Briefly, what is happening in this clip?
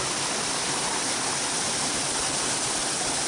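Mountain stream cascading over rocks and small waterfalls: a steady, even rushing of water.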